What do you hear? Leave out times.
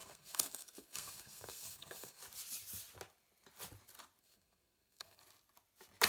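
A knife slitting packing tape on a cardboard box and the flaps being pulled open: tape tearing and cardboard scraping and rustling. Irregular sharp knocks and clicks are scattered through it.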